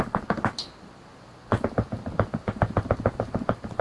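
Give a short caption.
Fast typing on an AngryMiao Cyberboard mechanical keyboard fitted with lubed NovelKeys Cream linear switches and GMK keycaps.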